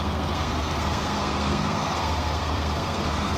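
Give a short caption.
John Deere 4440 tractor's six-cylinder turbo diesel engine running steadily under load while pulling a planter.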